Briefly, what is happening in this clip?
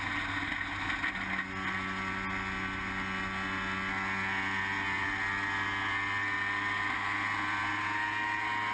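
Mazda RX-7 race car's rotary engine under hard load, its pitch climbing slowly through a long pull.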